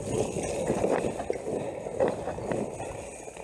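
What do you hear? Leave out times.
Mountain bike riding down a rough, wet trail: a rumbling tyre noise broken by irregular knocks and rattles from the bike.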